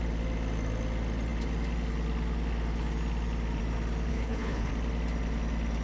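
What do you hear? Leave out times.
John Deere 1023E compact tractor's three-cylinder diesel engine running steadily, loud and even throughout.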